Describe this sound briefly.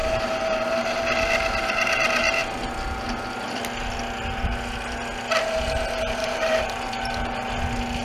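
Metal lathe running, spinning a brake rotor hub, a steady machine hum with several held tones.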